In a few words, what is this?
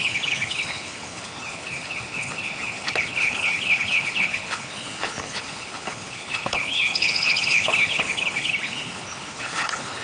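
wild turkey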